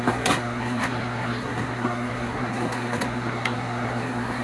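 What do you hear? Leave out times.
Bare hands turning and handling raw, mustard-coated chuck steaks in a disposable aluminium foil pan: scattered light crinkles and clicks from the foil and wet meat, over a steady low hum.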